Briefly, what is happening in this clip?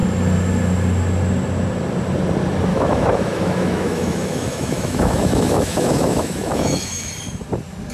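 CrossCountry Voyager diesel-electric unit pulling out of the platform.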